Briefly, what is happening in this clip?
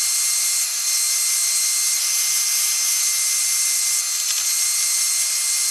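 Handheld heat gun running steadily, warming a PVC strip so it can be bent. Its fan blows a high, airy hiss with a faint steady whine.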